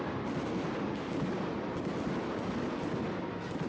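Aerial fireworks exploding in a dense, unbroken barrage of rapid bangs and pops.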